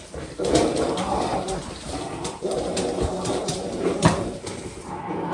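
Rottweilers growling in play while tugging a rope toy, in long rough stretches with short breaks. Clicks and a sharp knock about four seconds in.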